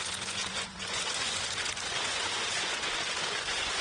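Potting mix pouring out of a plastic bag into a half whiskey barrel planter: a steady gritty rush of falling soil, with the bag crinkling. The rush dips briefly about a second in.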